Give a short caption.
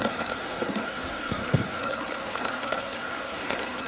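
Irregular clicking of a computer keyboard and mouse, with scattered taps throughout, as bones are rotated and moved in Blender by hotkey and click. A faint steady high whine sits underneath.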